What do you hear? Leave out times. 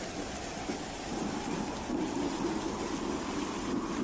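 Howling wind.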